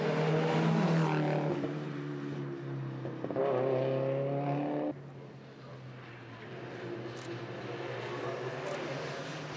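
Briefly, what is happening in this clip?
Subaru Impreza WRX STI rally car's turbocharged flat-four engine driven hard on a tarmac stage, its note climbing and falling over and over as it revs through the gears and passes by.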